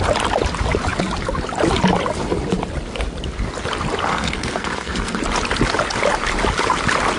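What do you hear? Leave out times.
Water sloshing and swirling in a plastic gold pan as sand and gravel are washed out in a shallow stream.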